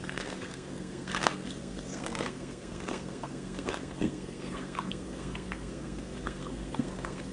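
A man biting into and chewing a peanut butter and jelly sandwich: faint, irregular small clicks and crunches of chewing over a low steady hum.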